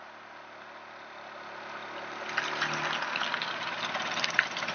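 Vespa 125 ET3 scooter's two-stroke single-cylinder engine approaching, growing steadily louder. Sharp ticks and crackles join in from about halfway.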